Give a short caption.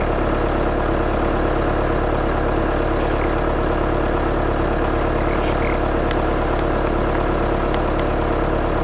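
Steady drone of an idling vehicle engine.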